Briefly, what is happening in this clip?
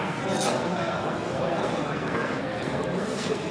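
Indistinct voices calling out now and then over the steady background noise of a large hall, with a few brief knocks.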